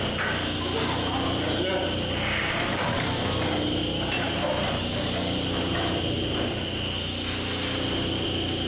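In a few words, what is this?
printing press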